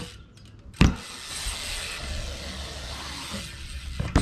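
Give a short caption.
BMX bike rolling on the concrete of a skatepark bowl: tyres on concrete, with the freewheel hub ticking as the bike coasts.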